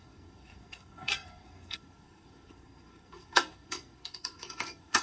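Sharp metallic clicks and clinks of a wrench working the nuts on the turbo-to-exhaust-manifold flange, irregular and scattered, with a cluster of them in the second half.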